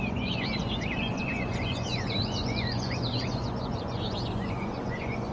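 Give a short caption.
Many songbirds chirping and singing at once, a steady chorus of quick, high calls over outdoor background noise.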